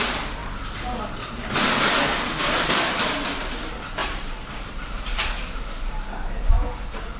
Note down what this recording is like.
Noises from the front room of a supermarket. Typical Slashing Sound. Recorded with Tascam DP-05